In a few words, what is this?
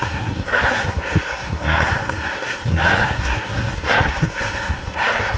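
breathing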